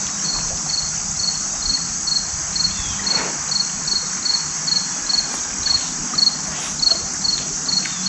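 Insects chirping: a steady high-pitched chorus, with one chirp repeating evenly about two and a half times a second.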